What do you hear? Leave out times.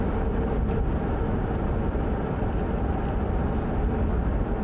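Steady road noise inside a moving car, the engine and tyres running continuously at cruising speed.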